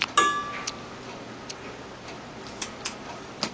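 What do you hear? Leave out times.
Scattered sharp clicks of steel forceps working while porcupine quills are pulled from a dog's muzzle.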